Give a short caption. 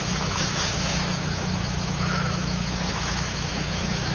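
Steady high-pitched insect chorus, a continuous shrill hiss, with a few faint ticks and rustles.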